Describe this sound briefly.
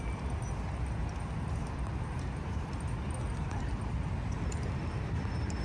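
Steady low outdoor rumble with faint voices in the background.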